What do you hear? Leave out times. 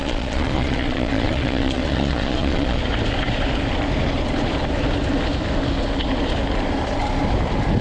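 Wind rushing over a handlebar-mounted action camera's microphone while a mountain bike rolls along a dirt trail, with steady tyre rumble and occasional knocks from bumps.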